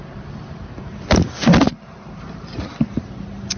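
Phone microphone being handled as the camera is adjusted: two loud rubbing bursts about a second in, a few small knocks later, and a steady low hum throughout.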